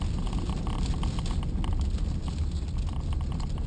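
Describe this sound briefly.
Loud low rumble of a vehicle driving through wind and rain, with rain spattering and knocking on the windshield and body in irregular bursts.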